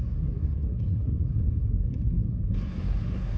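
Camper van's engine running as the van creeps forward, a steady low rumble that comes in suddenly at the start.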